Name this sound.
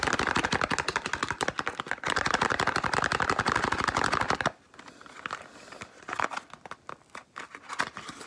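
cardboard box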